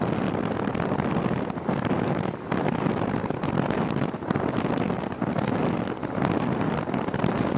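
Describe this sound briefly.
Steady wind rush buffeting a handlebar-mounted camera's microphone on a moving bicycle, with no pauses.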